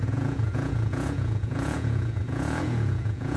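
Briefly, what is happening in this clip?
Freshly restored Motorstar Z200R motorcycle engine being revved by hand on the throttle: several quick throttle blips with the revs jumping up and falling back.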